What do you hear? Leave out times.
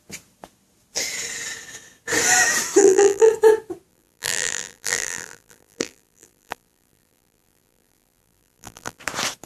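Cat drinking water out of a drinking glass: lapping and sloshing inside the glass in several short bursts.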